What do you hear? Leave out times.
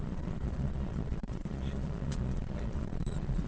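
Boeing 747-400 landing rollout heard in the cockpit.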